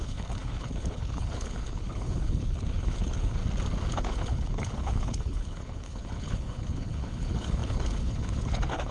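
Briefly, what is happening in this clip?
Scott Spark full-suspension mountain bike descending a rocky dirt singletrack at speed: heavy wind rumble on the microphone over tyres running on dirt and stones.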